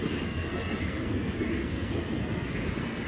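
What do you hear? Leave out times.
Norfolk Southern freight train rolling past, a steady loud noise of its wheels on the rails.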